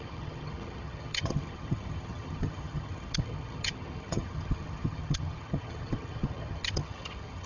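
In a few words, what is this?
keyboard and mouse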